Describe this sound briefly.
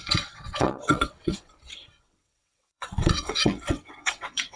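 Two people eating rice and mutton curry with their hands: wet chewing and lip-smacking, with fingers scraping and clicking against their plates.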